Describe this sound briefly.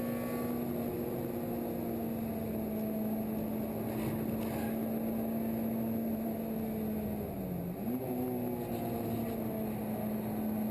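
Honda Civic Type R's four-cylinder engine at high revs on track, heard from inside the cabin.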